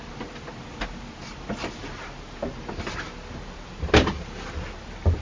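A few scattered knocks and clunks, with the loudest, a low thump, about four seconds in and another a second later.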